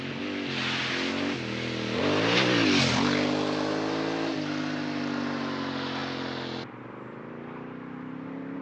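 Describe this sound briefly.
Yamaha Ténéré 700's parallel-twin motorcycle engine revving up and down as the bike is ridden, rising and falling in pitch.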